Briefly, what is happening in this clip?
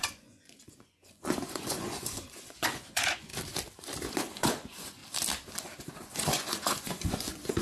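Packing material being torn and crinkled by hand as a shipping box is unpacked.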